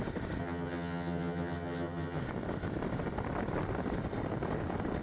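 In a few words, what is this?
motorcycle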